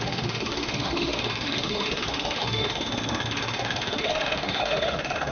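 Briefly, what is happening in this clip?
Powertrac 439 Power House tractor's diesel engine idling steadily.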